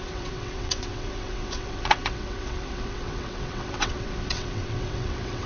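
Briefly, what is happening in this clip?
Light, irregular clicks and ticks as hands work parts at the edge of an opened PlayStation 4's metal shield.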